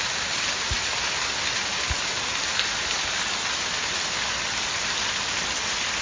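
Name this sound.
spring water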